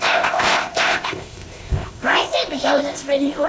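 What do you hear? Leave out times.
Children's voices: a rising vocal sound, breathy bursts and short unclear vocal sounds, with no clear words.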